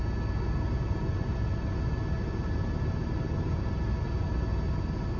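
Helicopter in flight heard from inside the cabin: a steady low rumble of rotor and engine with several faint steady high whining tones over it.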